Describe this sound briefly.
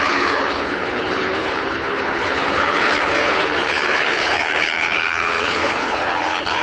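Several racing motorcycle engines running hard around the circuit, their overlapping notes climbing under acceleration and dropping as the riders shift and brake.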